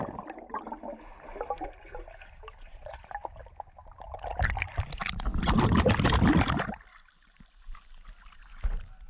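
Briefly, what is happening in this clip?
Swimming-pool water splashing and gurgling around a GoPro action camera as it dips in and out of the water.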